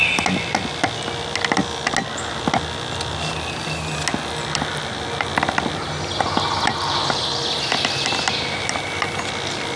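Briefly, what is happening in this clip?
Woodland birds giving short, repeated high chirps at intervals, over a scatter of sharp clicks and taps.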